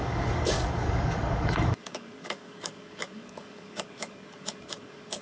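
Chef's knife chopping squash on a wooden cutting board: sharp taps of the blade striking the board, about two or three a second.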